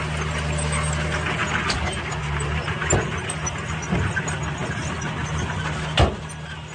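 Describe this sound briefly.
A 5-ton dump truck's diesel engine running steadily while its tipper bed is raised and the load of soil is dumped.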